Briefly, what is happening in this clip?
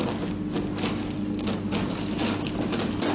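Rustling of a clear plastic bag and clothing, with scattered light clicks, as a small zipped leather wallet is handled and set back in its bag.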